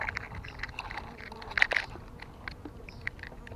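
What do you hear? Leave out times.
Honey bees buzzing steadily around a swarm trap that a swarm has already moved into, with many short sharp clicks and knocks scattered through it.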